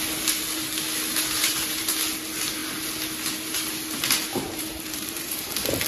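Pizza dough frying in hot oil in a frying pan on a gas burner: a steady sizzle with frequent small crackling pops.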